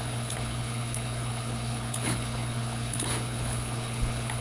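Steady low electrical hum, with a few light, scattered computer mouse clicks as the model is worked on.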